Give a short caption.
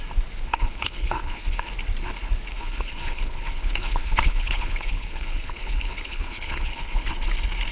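Mountain bike rolling over a dirt and gravel road: a steady low tyre rumble with frequent rattles and knocks of the bike over bumps.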